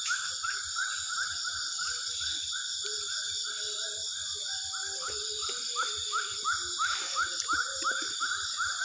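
Creekside animal chorus: a steady high shrill drone under a rapid, even chirping call repeated about four or five times a second, a little louder in the second half.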